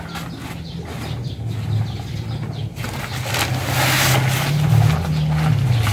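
A woven plastic feed sack rustling as sago pulp is shaken out of it onto a feed pile, then dragged and handled. A low engine hum runs underneath and grows louder about four seconds in.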